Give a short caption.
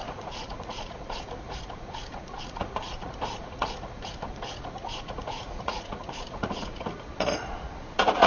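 Hand ratchet wrench clicking as it turns the forcing screw of a bearing race puller, pulling the inner bearing race off a front wheel hub.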